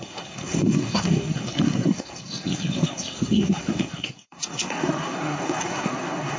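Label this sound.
horse hooves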